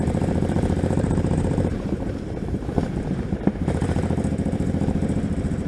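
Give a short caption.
Cruiser motorcycle engine running as the bike rides along, with some wind noise.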